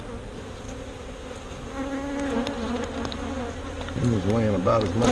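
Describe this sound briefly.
Honeybees buzzing in a steady hum around an open hive, single bees flying close past the microphone with a pitch that rises and falls as they pass.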